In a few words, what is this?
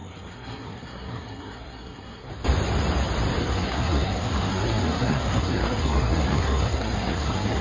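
waterfall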